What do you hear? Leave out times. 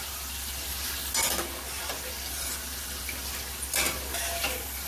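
Potato bites sizzling in hot oil in a steel kadhai while being deep-fried.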